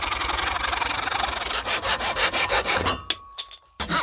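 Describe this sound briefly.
Hand saw cutting through a block of zebrawood held in a vise, with quick back-and-forth strokes and a few brief breaks.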